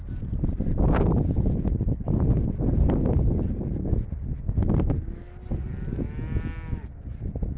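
Wind buffeting the microphone in uneven gusts, and near the end one drawn-out pitched call lasting about a second and a half.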